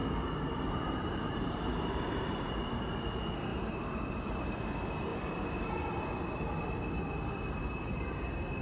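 Subway train approaching and entering the station: a steady rumble with a high-pitched, steady squeal of the wheels over it.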